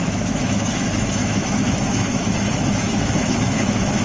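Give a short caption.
Bizon Z056 combine harvester working in a grain field: its six-cylinder diesel engine and threshing machinery run steadily under load, getting a little louder as it comes closer.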